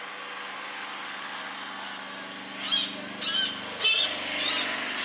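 Malabar pied hornbill calling: five loud, harsh, high notes about half a second apart, starting halfway through. A steady low hum runs underneath.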